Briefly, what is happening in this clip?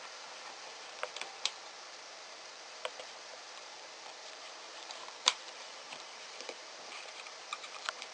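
Hands handling small parts and a plastic lamp housing while fitting LED strips into a desk lamp head: irregular sharp clicks and taps, a few of them much louder.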